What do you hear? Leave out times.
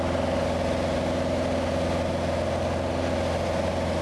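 Cessna 185 Skywagon's piston engine and propeller running steadily in cruising flight, a constant loud drone heard inside the small plane's cabin.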